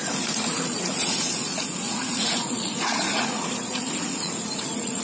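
Steady high-pitched outdoor hiss with a few faint clicks and knocks, the loudest about two and a half seconds in.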